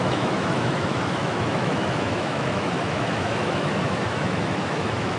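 Steady, even rushing noise of street ambience, with a low hum beneath it and no distinct events.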